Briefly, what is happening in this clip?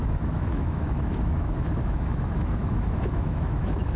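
Steady low rumble of distant motor traffic.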